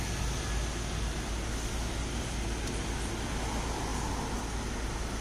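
Steady road traffic noise on a busy city street, with cars and a taxi passing close by.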